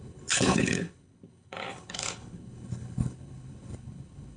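A sharp metallic clatter about half a second in, as small metal parts of a fishing-line spooler (a spring and washers) land on a wooden table, followed by a couple of softer knocks from handling.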